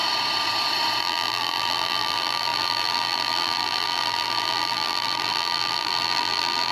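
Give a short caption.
Handheld gas torch burning steadily: a constant hiss of the flame with a steady whistling tone, as it heats an aluminium refrigerator tube for brazing.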